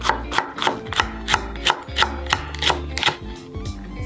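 Chef's knife slicing a green pepper into thin strips on a bamboo cutting board: steady knocks of the blade on the board, about three a second, stopping about three and a half seconds in.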